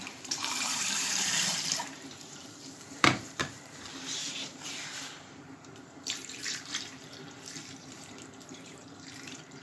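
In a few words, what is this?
water pouring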